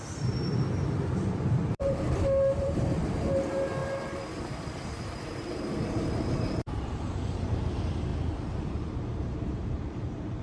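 Steady low rumble of a moving vehicle, with a brief held tone about two seconds in; the sound breaks off abruptly twice.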